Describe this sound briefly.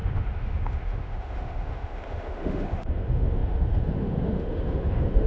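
Wind buffeting the microphone and tyre rumble from a KingSong S18 electric unicycle riding over pavement, with scattered knocks and rattles.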